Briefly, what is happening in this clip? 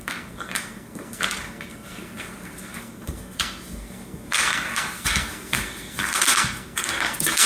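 A dog playing with an ice cube on a hardwood floor.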